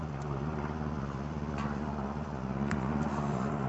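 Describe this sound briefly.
Steady low hum of an idling engine, with a few faint ticks.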